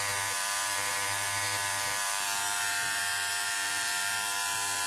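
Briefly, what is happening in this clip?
Hand-held power scribe buzzing steadily as its needle tip chips rock matrix away from a trilobite fossil.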